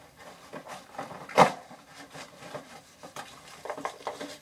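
Hands handling the contents of an RC truck's box, plastic parts and packaging: scattered light clicks and rustles, with one sharp clack about one and a half seconds in.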